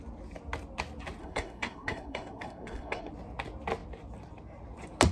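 Tarot deck being shuffled in the hands: a quick, irregular run of soft card clicks and taps, several a second, with one louder snap about five seconds in.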